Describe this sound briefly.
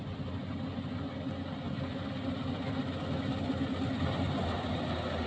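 Yanmar YH850 rice combine harvester running while it cuts and threshes rice.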